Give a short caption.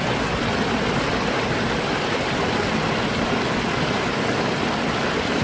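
Small stream of water splashing steadily over a low rocky cascade into a shallow pool, an even rushing hiss that does not change.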